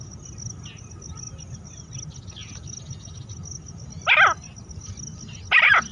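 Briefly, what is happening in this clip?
Female grey francolin calling.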